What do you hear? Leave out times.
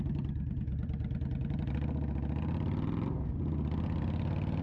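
Indian Scout Bobber's V-twin engine through a Freedom Performance slip-on exhaust, ridden at a steady pace with a deep, throaty note.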